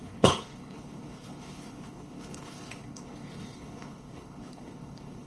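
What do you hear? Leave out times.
Baby chewing and eating soft food with her fingers.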